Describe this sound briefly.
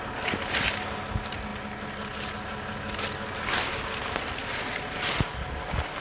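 Mercedes Unimog truck's diesel engine running steadily, with scattered knocks and clicks over it.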